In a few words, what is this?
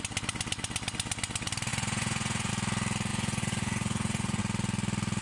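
water pump engine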